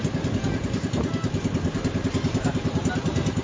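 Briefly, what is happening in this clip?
Engine of a small motorized fishing boat running steadily under way, a fast even pulsing that holds at one speed.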